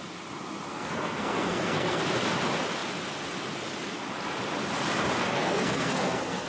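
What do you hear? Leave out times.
Ocean surf.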